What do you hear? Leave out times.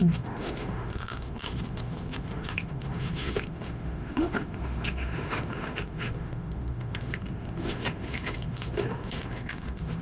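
A person eating.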